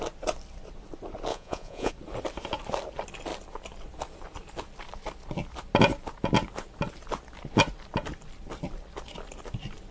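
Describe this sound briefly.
Close-miked wet chewing and mouth sounds of a person eating braised kimchi, with irregular clicks and crackles.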